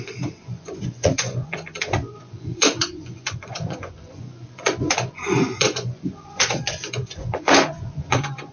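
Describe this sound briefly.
Irregular clicks and taps of a screwdriver and copper wire against a metal breaker panel while a neutral wire is seated and its terminal screw tightened.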